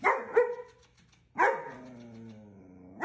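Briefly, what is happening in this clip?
Young German shepherd barking at a moving toy fish.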